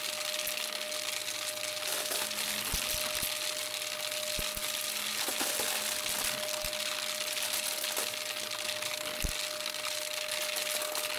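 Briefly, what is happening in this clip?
Upright vacuum cleaner running with a steady motor whine and rushing air.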